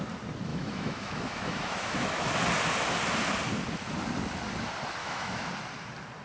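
Sea waves washing at the water's edge, with gusty wind buffeting the microphone; it fades out near the end.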